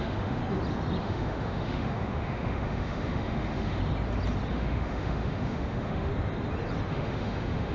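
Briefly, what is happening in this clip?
City ambience: a steady hum of distant traffic, with a pigeon cooing in repeated phrases.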